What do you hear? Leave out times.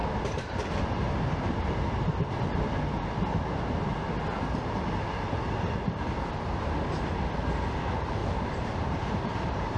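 Passenger coach of the 14707 Bikaner–Dadar Ranakpur Special running at speed: steady, loud rumble and rattle of the wheels on the track, unbroken throughout.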